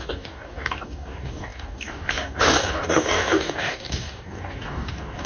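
Close-miked wet chewing of chicken skin curry and rice, with squishing of the oily curry and rice as a bare hand works the food. There is a louder wet squelching stretch about midway, and another as a big handful goes into the mouth near the end.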